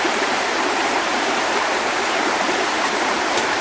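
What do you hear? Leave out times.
Shallow river rushing over rocks in small rapids.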